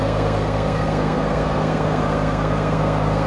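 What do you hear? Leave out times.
Massey Ferguson 260 tractor's diesel engine running hard under heavy load, straining to pull a loaded soil trolley stuck in soft ground. Its revs step up and down several times.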